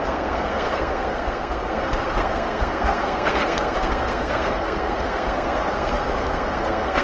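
Steady road noise heard inside the cabin of a Mercury Grand Marquis V8 sedan driving on a snow-covered road: tyres hissing over packed snow, with a low rumble underneath and a few faint clicks.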